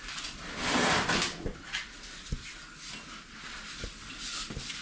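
Handling noise while a part is carried and wiped: a brief rustling hiss about a second in, then a few light knocks and clicks.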